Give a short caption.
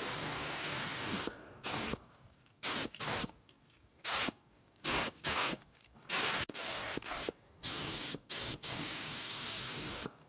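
Air-powered gravity-feed paint spray gun hissing as it sprays paint, switched on and off in many short trigger bursts with sudden gaps.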